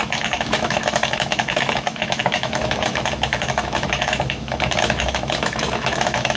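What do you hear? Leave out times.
Fast, continuous typing on an HHKB Professional 2 keyboard with Topre electrostatic capacitive switches, the keyboard resting on a soft pad, with a few brief pauses in the keystrokes.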